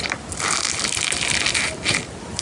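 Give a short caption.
Foam-bead slime (floam) in a plastic tub being pressed and squeezed by fingers: dense, irregular crunching and crackling of the foam beads, in louder bursts as the fingers push in.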